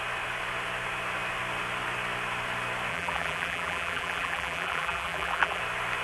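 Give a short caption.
Steady hiss of an open radio voice channel on the Apollo 8 air-to-ground link.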